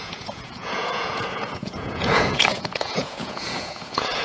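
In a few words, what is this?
motorcycle engine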